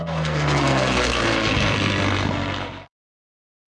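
Propeller aircraft engine running with a steady low drone that falls slightly in pitch, as in a passing flight. It cuts off abruptly about three seconds in.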